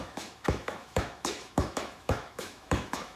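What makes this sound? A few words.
soccer ball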